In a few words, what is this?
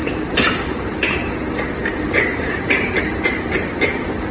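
clicks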